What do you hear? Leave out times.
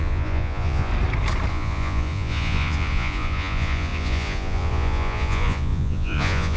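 Heavy wind noise on the microphone of a mountain bike's point-of-view camera during a downhill run, mixed with tyres rolling over a dirt trail and occasional clicks and rattles from the bike.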